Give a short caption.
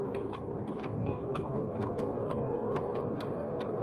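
Close-miked chewing of a person eating: many small, irregular wet clicks and smacks of the mouth, over a steady low background hum.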